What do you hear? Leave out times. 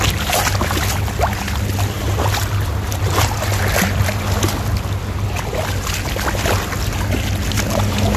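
A steady low engine hum, with shallow sea water washing among shoreline rocks and scattered sharp clicks and knocks of stones and shells underfoot.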